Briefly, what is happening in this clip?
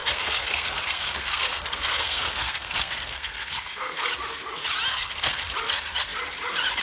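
Toy electric RC rock crawler driving over rough ground: its small motor and gearbox whine, with a lot of crackle and clatter from the wheels.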